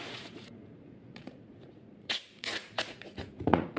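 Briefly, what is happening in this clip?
Packing a cardboard shipping box by hand.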